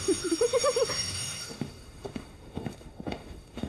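Electric hand dryer blowing with a steady high whine for about two seconds, then stopping; a few soft knocks follow.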